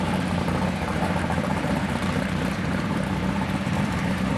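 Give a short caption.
Supercharged 820-cubic-inch V8 of a 2000-horsepower 1928 Ford rat rod drag car running steadily at idle.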